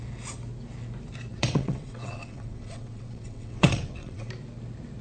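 Hands turning the round side reels of a Scribit wall-drawing robot to wind its string, with light handling and rubbing noise on the device and one sharp click nearly four seconds in.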